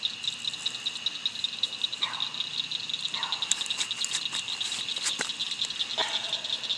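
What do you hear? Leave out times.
Outdoor night chorus of high, steady, fast-pulsing trills from calling insects or frogs, with a few faint clicks and rustles of handling.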